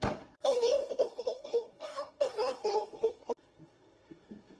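A man laughing hard: loud breathy bursts, then a run of high-pitched, choppy laughter that stops about three and a half seconds in.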